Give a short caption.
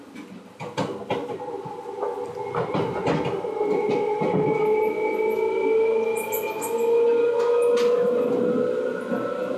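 Seibu 2000 series electric train pulling away.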